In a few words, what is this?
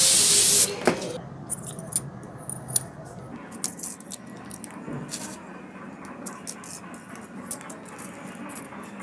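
spray gun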